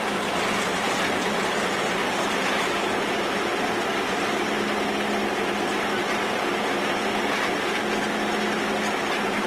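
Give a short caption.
Drive machinery of a 1930 Moore Speedcrane running: its Cummins diesel engine, with the spinning ring gear and drums of the gear train giving a steady mechanical clatter and a few light knocks.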